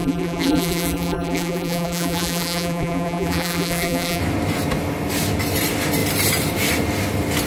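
Metal pizza peel scraping and clinking lightly against the stone floor of a wood-fired oven as a pizza is turned, in a few scattered strokes over a steady kitchen hum.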